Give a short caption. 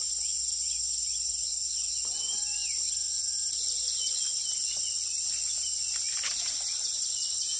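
A steady, high-pitched chorus of insects, with a few short bird chirps and scattered small clicks or knocks.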